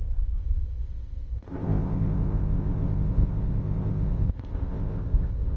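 Car interior noise from a few short clips cut together. First a low rumble on a ferry's vehicle deck, then fuller, steady road and wind noise while driving on a motorway. The sound changes abruptly at the cuts, about one and a half and four seconds in.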